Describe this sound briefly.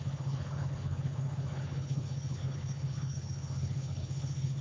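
Two KiwiRail diesel-electric locomotives, DX and DFT class, run past hauling a train of milk tank wagons.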